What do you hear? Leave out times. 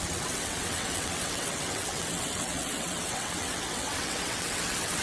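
Steady, even rush of water from the Düden waterfall and the fast rapids of the river below it.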